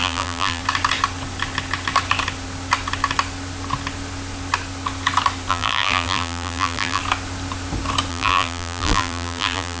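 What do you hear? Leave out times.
Typing on a computer keyboard: irregular runs of keystrokes with short pauses, over a steady low hum.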